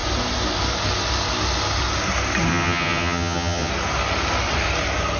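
Steady sizzling and hissing of squash and shrimp cooking in an uncovered pot, over a steady low hum.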